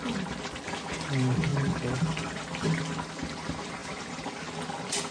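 Curry simmering in a kadhai on a gas stove, bubbling steadily. A single sharp click about five seconds in.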